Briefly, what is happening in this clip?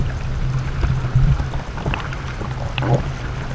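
Sea water sloshing and splashing around a camera at the surface, with irregular splashes from swimming strokes close by. A steady low hum runs underneath.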